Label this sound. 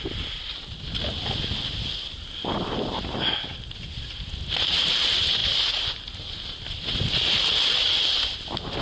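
snow carving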